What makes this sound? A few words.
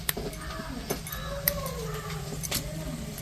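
frying, birds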